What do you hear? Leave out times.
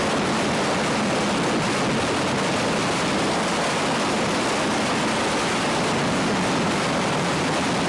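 Mascletà firecrackers going off in a dense, loud barrage.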